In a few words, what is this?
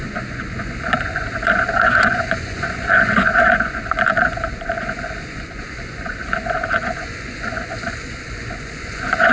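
fire hose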